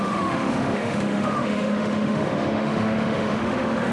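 Mini truck race engines running at speed on an oval track, a loud steady drone with short shifts in pitch as the trucks go by.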